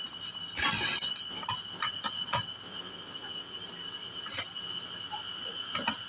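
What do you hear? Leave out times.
Screwdriver working the terminal screws of a dual-power automatic transfer switch: scattered small clicks and ticks of the tool on the screws and the plastic housing.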